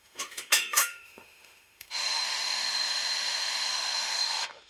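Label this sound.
angle grinder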